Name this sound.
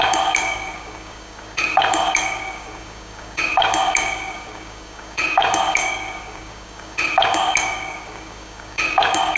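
water drip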